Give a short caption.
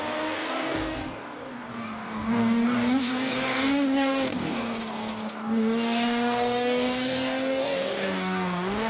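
Supercharged V6 engine of a Lotus Exige rally car driven hard. The engine note climbs and drops again and again as it accelerates and slows, and it breaks off suddenly a few times.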